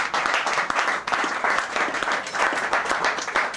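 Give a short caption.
Club audience applauding.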